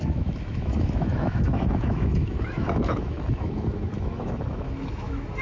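Wind buffeting the microphone at the seafront, a low rumble that swells a little around the middle, with sea water moving and faint voices now and then.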